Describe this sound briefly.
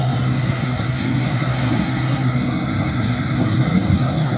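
New Holland combine harvester running as it cuts standing wheat, a steady low engine drone growing steadily louder as it comes close.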